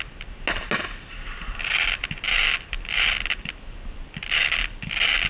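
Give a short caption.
Ground fountain fireworks hissing and crackling.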